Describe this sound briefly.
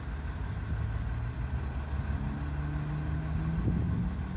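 Tow truck's engine running while its winch pulls a pickup onto the tilted rollback deck.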